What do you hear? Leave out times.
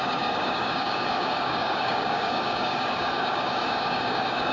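Märklin gauge 1 V 100 model diesel locomotive running with its freight wagons, heard close up from the moving train: a steady motor-and-gear whine over the constant rolling rattle of wheels on the track.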